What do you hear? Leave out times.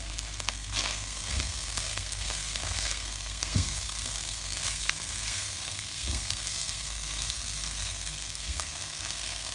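Shredded chicken frying in oil in a nonstick wok, a steady sizzle, while a plastic spatula stirs and scrapes it with scattered small clicks against the pan.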